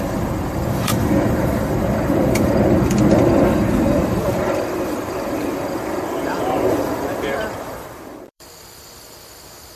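Golf club striking the ball on a full fairway swing: one sharp click about a second in, over a low rumble of wind on the microphone. Near the end the sound drops away to a quiet background with faint steady insect chirring.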